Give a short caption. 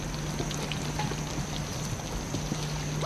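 Wet mud squelching and muddy water dribbling as a bare hand digs into a mangrove mud crab burrow.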